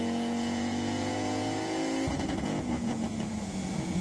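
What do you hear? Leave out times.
Car engines revving under full throttle on a rolling-road dyno. Each pull is a long, steady rise in pitch, and several separate runs are cut together.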